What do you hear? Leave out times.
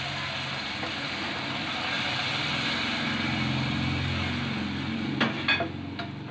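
Sliced mushrooms sizzling in a frying pan.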